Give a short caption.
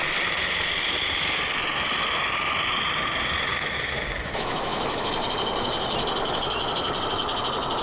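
Small live-steam model locomotives running, with a steady hiss of steam.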